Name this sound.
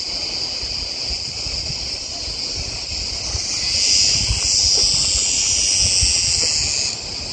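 cicada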